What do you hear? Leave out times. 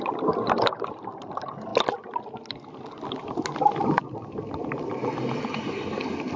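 Water gurgling and sloshing in an uneven wash, which cuts out or changes abruptly several times.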